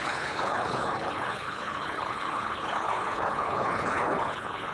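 Wind rushing over the camera microphone with road noise from riding along a road, swelling and easing every second or so.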